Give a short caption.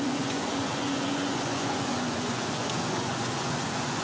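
Steady outdoor background noise.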